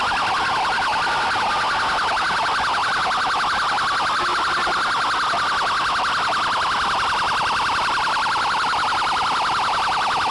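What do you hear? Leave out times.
Several emergency-vehicle sirens from police and ambulance vehicles sounding together, loud and overlapping. Fast yelping sweeps come first.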